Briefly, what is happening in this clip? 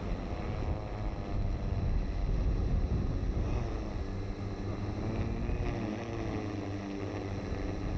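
Multicopter drone's electric motors and propellers running steadily, heard from the camera it carries, with a heavy low rumble.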